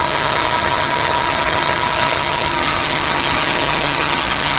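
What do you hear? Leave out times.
Radio-controlled flying wing in flight, heard from on board: its motor and propeller give a steady whine over a heavy wash of wind noise.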